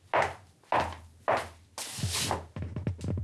Walking in High Heels
boots, concrete, feet, floor, foley, foot, footstep, footsteps, heels, high, shoes, step, steps, walk, walking